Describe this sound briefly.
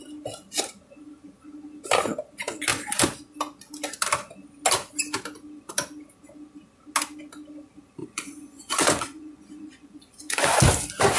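Irregular clicks, light knocks and scrapes of a printed circuit board being handled and fitted onto the open plastic case of an electric fence charger.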